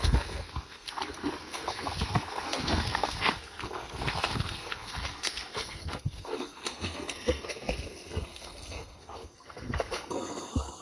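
Two dogs splashing and wading through a shallow creek as they play, with irregular splashes and sloshing water. The splashing fades toward the end as one dog walks out onto the mud.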